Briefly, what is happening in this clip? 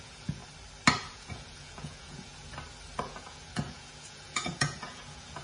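Metal slotted spatula scraping and knocking against a glass baking dish as baked cauliflower is lifted out. It makes a string of irregular sharp clinks and scrapes.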